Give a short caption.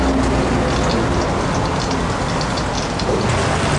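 Hot oil in a commercial deep fryer bubbling and sizzling steadily around whole chickens.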